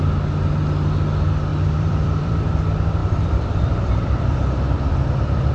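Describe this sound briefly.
Low, steady engine drone made of several held tones, growing slowly louder.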